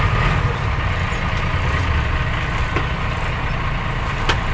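Bus engine idling, a steady low rumble, with a single sharp click about four and a half seconds in.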